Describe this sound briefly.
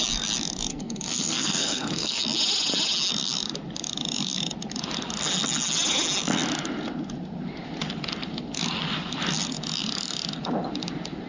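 Fishing reel being cranked in bursts, a whirring of its gears as line is wound in.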